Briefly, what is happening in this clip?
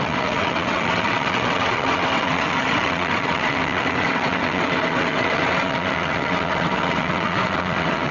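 A vehicle engine running steadily, a continuous hum with no change in pace.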